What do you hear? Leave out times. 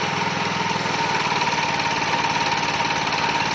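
A motor or engine running steadily, with a constant high whine over a broad hum.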